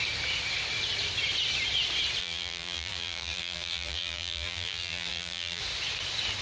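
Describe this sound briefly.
Chicken pakoras deep-frying in hot oil in an iron karahi, sizzling steadily.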